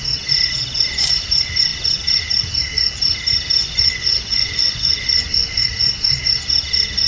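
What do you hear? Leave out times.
Night chorus of crickets and other insects.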